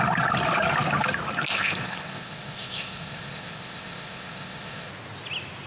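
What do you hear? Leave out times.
Kayak paddle strokes in lake water: the blade dipping in and lifting out with splashes and dripping water, with several sharper splashes.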